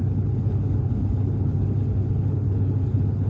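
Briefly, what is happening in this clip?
Steady cabin drone of a Japan Air Commuter turboprop airliner in flight: the engines and propellers make an even, deep hum that holds constant throughout.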